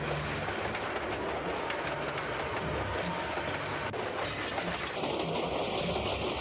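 Passenger train running past close by, a loud, steady rush of wheel and rail noise.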